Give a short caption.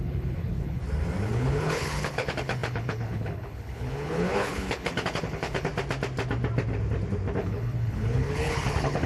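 Porsche 911 GT3's flat-six engine revved hard several times while standing, its pitch climbing and dropping with each rev. Between the revs the exhaust gives a rapid rattle of pops.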